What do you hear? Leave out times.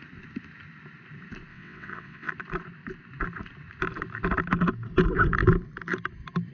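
Water sloshing with a run of knocks and clatter, like gear bumping against a small boat's hull.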